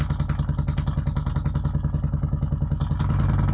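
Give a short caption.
Energy 8-inch polypropylene woofer driven hard with a 10 Hz test tone, its cone pumping in a rapid, even chatter.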